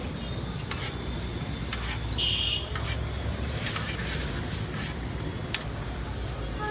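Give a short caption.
Steady rumble of road traffic beside a street food stall, with sharp clinks of a steel serving spoon against steel pots.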